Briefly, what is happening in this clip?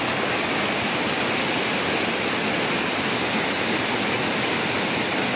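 Waterfall cascading over rock ledges close by: a steady, unbroken rush of falling water.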